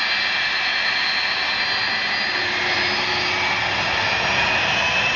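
Rolls-Royce RB211 turbofan engines of a Boeing 757-200 running at low thrust as the aircraft taxis: a steady rushing noise with a high multi-tone whine in it, the whine edging up slightly in pitch in the second half.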